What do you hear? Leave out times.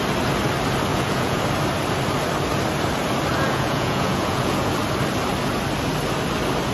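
Heavy rain falling steadily, an even rushing hiss that neither rises nor breaks.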